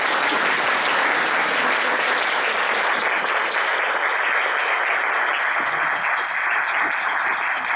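Audience applauding, a steady sustained round of clapping.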